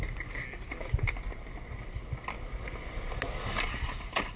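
Skateboard wheels rolling on concrete, then sharp wooden clacks near the end: the tail popping for a pop shove-it, and the board slapping back down.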